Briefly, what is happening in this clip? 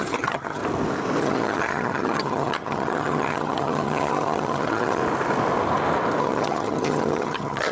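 Skateboard wheels rolling on rough asphalt, with repeated sharp clacks of the board popping and landing as tricks are done.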